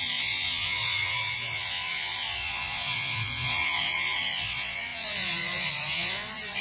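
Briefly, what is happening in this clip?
Handheld rotary tool cutting through M4 threaded bar: a high-speed motor whine that wavers in pitch under load, over a harsh grinding hiss of the disc on the metal.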